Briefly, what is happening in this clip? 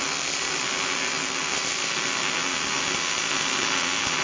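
Electric arc welding: after a short first strike.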